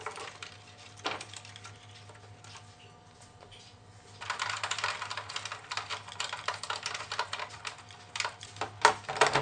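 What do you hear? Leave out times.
Hands fitting and handling parts on the back of a Suz S201 table tennis robot.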